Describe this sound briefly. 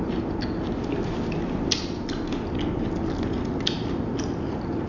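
Close-up mouth sounds of eating corn on the cob in a thick sauce: biting kernels off the cob, chewing, with wet lip smacks and sucking clicks over a steady low hum.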